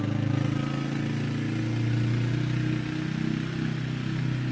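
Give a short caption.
Quad bike (ATV) engine running as the quad drives across the yard.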